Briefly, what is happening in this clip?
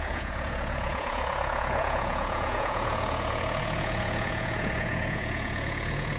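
David Brown 1390 tractor's four-cylinder diesel engine running steadily under load as it tows a dead tractor on a chain.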